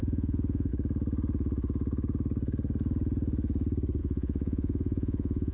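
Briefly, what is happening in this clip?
KTM 500 enduro dirt bike's single-cylinder engine running while the bike is ridden along a trail, mostly at a steady throttle.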